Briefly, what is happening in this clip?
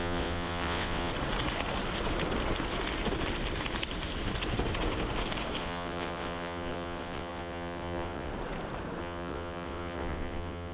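Bicycle tyres rolling downhill over loose gravel: a steady crunching hiss dotted with small stone ticks, mixed with wind buffeting the microphone.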